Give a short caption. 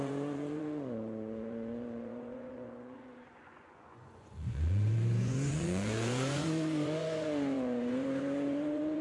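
Exhaust of an Infiniti Q50's 3.0-litre VR30DDTT twin-turbo V6 through a Fast Intentions cat-back with 10-inch sport mufflers, in four hard acceleration runs past the listener. Each run is a rising engine note broken by upshifts, where the pitch drops and climbs again.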